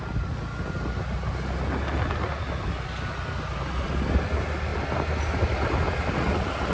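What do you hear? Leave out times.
Wind buffeting the microphone on a moving motor scooter, over the scooter's engine and street traffic: a steady rumbling rush that grows slowly louder as the scooter picks up speed.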